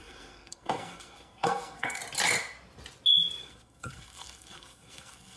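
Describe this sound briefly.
Kitchen utensils knocking and scraping against a mixing bowl as breadcrumbs are added and stirred into a haddock patty mixture.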